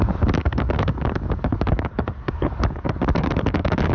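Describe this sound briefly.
Inside a moving Volkswagen car: a steady low engine and road hum.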